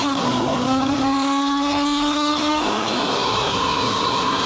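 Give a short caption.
1969 Oldsmobile 442's fuel-injected LQ4 6.0-litre V8 running at a steady cruise.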